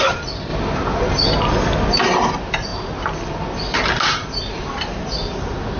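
Kitchen knife knocking and scraping on a wooden cutting board as minced garlic is cleared off it, with a few sharp clatters, the loudest about four seconds in as the knife is set down in a plastic basket.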